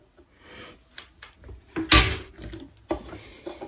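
Knocks and clatter of objects being handled, the loudest a single sharp knock about two seconds in.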